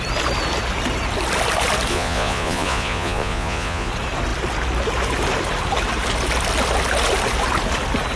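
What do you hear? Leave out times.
Shallow water lapping and trickling against shore rocks, a steady wash that swells now and then, with small splashes.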